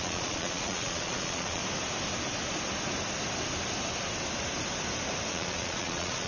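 Steady rush of a mountain stream pouring in small waterfalls over boulders.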